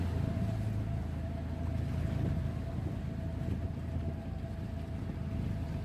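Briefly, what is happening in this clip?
Boat engine running steadily with a low hum.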